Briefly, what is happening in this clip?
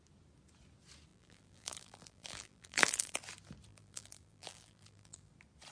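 A thick, soft slime squeezed and folded in the hands, giving crackling, popping squishes.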